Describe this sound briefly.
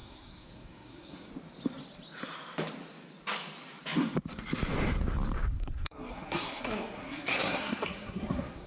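Footsteps and handling noise from a carried camera: scattered knocks and thuds.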